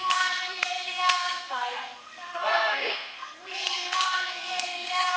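Group of young girls chanting a cheer in unison, drawing out long words and ending each phrase with a short shout, with a few sharp claps in between. The phrase comes round about every three and a half seconds.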